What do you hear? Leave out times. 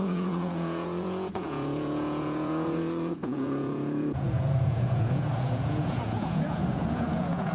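Rally cars taking a hairpin on a special stage one after another. Each engine revs hard, drops away under braking and climbs again through the gears as the car accelerates out, with some tyre squeal.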